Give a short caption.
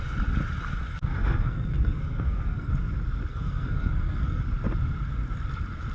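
Whitewater kayak running river rapids: rushing, churning water and paddle-stroke splashes against the hull, with wind rumbling on the microphone.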